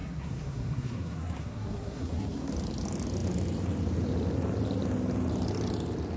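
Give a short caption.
Several cruiser motorcycles riding past one after another, their engines giving a low, steady rumble.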